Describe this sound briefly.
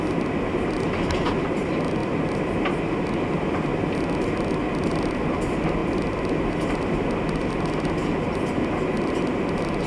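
Pickup truck running and rolling slowly over icy, slushy road, a steady rumble of engine and road noise heard inside the cab.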